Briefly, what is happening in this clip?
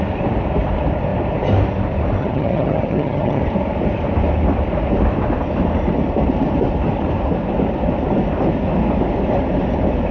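Passenger train coaches running along the track at speed, heard from an open coach door: a steady noise of wheels on rails.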